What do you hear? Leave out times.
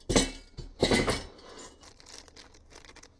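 Hard small parts and tools clinking and clattering as they are handled during 3D printer kit assembly.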